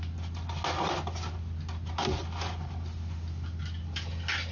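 Cardboard packaging being handled, with a few sharp light knocks: two close together about a second in, one just after two seconds and a fainter one near the end. Under it runs a steady low hum.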